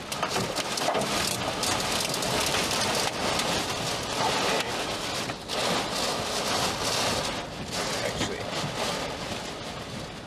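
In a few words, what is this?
rain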